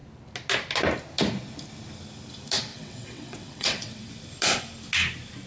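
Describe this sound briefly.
Irregular sharp clicks and taps, about a dozen, as vinegar is poured from a plastic bottle into a top-loading washing machine's dispenser housing and runs down into the drum.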